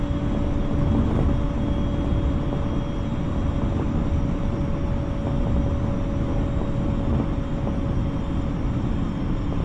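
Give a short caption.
701-series electric multiple unit with renewed VVVF inverter drive running along the line, heard from inside the passenger car.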